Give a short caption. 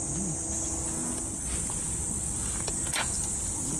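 Steady high-pitched chirring of insects in summer grass.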